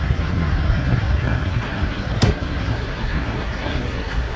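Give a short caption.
International dump truck's diesel engine running close by.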